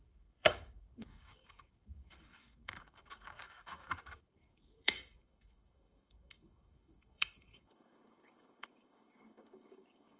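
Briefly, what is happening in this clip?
Hands working on a 1:64 diecast toy car and its black plastic base: sharp clicks, two of them loud, with light scraping between.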